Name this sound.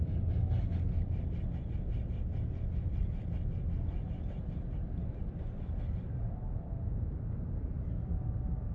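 fishing reel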